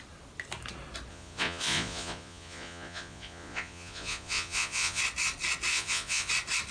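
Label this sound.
chisel sharpening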